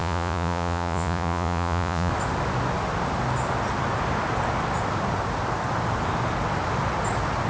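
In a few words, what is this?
outdoor ambience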